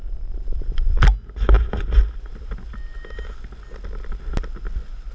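Handling noise on an action camera: a low rumble and several sharp knocks as fingers touch and adjust the camera. This is followed by quieter rustling and one more click as gloved hands sort the paraglider's lines.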